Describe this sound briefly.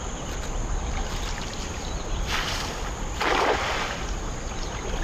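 Hand-thrown cast net over shallow floodwater.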